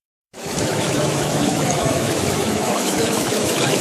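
Steady rush of running water circulating in a shallow sturgeon touch pool, after a brief dead-silent gap just after the start.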